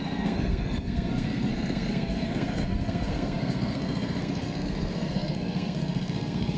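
An engine running steadily at an even speed, with a fast, even pulse.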